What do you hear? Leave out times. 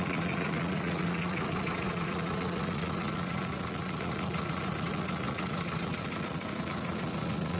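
Hanomag four-cylinder diesel engine of a 1965 Steinbock forklift running steadily as the forklift drives.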